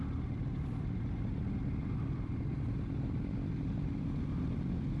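Motorcycle engine running steadily while riding at an even speed, a loud low drone with little change in pitch.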